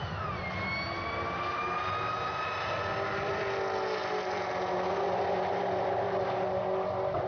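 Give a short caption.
Two Holden Commodore station wagons drag racing side by side at full throttle.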